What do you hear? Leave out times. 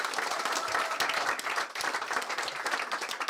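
A roomful of people applauding after a speech.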